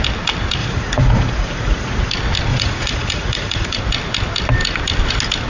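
Airsoft skirmish: scattered sharp clicks and snaps of BB fire, irregular, a few a second, with one louder snap about five seconds in.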